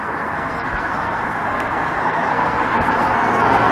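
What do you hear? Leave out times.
Road traffic on a busy road.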